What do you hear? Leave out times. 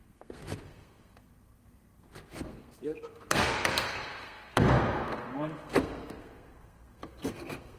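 Plastic door-panel clips on a BMW X1 rear door snapping loose as a plastic trim tool pries the panel off the metal door.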